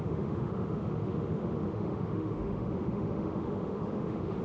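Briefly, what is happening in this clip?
Steady low rumble with a hiss over it from a ship under way at sea, the machinery and wind noise of the deck; no shots are fired.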